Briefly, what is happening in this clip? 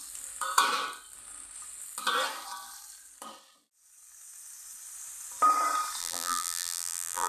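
Long beans dropped into hot oil in a wok with a burst of sizzling.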